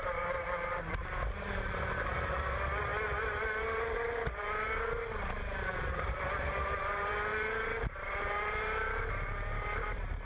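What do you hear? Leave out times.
Shifter kart's two-stroke engine at race pace, its pitch climbing again and again as it accelerates through the gears and dropping sharply at each shift or lift off the throttle, with a steady low rush underneath.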